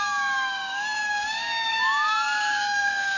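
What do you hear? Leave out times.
Sirens of several emergency vehicles (police car, ambulance and fire engine) wailing at once in overlapping rising and falling tones.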